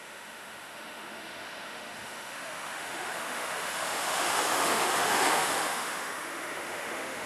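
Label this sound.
ocean waves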